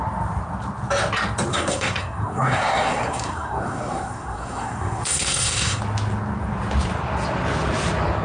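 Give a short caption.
Handling noise from setting up a battery charger: scattered clicks and knocks and rustling as an extension cord is unrolled and the charger is connected.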